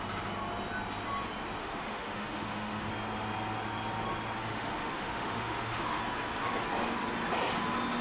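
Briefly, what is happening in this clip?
Aoimori Railway 701 series electric train running, heard from inside the car. A low motor hum creeps up in pitch as the train gathers speed, with sharp clacks from the wheels at rail joints now and then.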